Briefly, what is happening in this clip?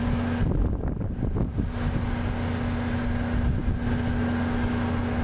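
Hi-rail pickup truck's engine idling: a steady low hum with a strong drone.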